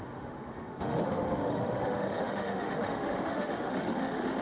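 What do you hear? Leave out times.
CAF Urbos 3 low-floor trams running on street track.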